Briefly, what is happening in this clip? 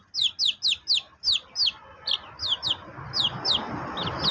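Young chickens peeping: quick runs of short, high, falling calls.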